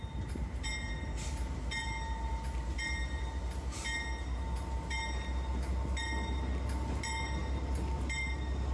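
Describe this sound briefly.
GE P42DC diesel locomotive with its 16-cylinder engine throttling up as it pulls away.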